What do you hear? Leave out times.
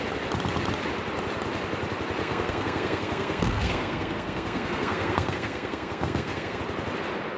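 Massed automatic fire from many machine guns along a firing line: a dense, continuous, overlapping clatter of shots.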